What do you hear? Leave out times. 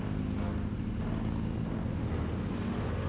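Motorcycle engine running steadily on the move with wind noise, its note shifting slightly a couple of times.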